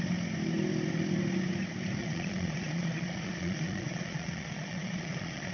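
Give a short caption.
Steady low hum like an idling engine, swelling and fading slightly.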